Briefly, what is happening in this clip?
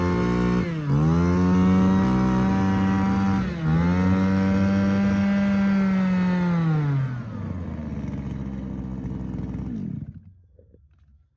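Shindaiwa 23cc two-stroke brush cutter engine on a test run.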